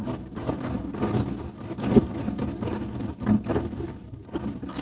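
Large Chinese lion-dance drums beaten with sticks in a fast, uneven rhythm of deep booming strikes, with one especially hard hit about two seconds in.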